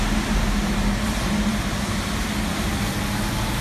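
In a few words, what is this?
bus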